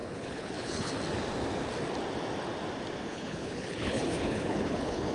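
Surf washing up the beach, heard with wind rumbling on the microphone as a steady, even rush.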